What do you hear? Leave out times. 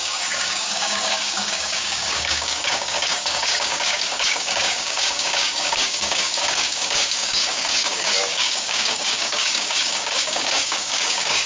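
Sewer inspection camera's push cable being fed along a 4-inch cast iron drain line: a fast run of clicks and rattles over a steady hiss.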